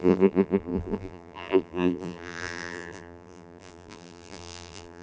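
Short muffled vocal sounds for the first two seconds or so, then a machete blade scraping into packed snow with a brief hiss, followed by a few faint clicks.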